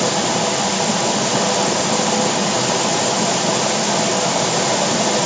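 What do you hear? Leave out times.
Steady rushing airflow noise in the cockpit of a DG-505 two-seat glider in flight, with a faint steady hum underneath.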